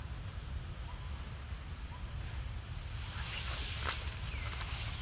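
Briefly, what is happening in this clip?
Insect chorus: a steady, high-pitched whine that holds unbroken, with a low rumble underneath and a few faint clicks.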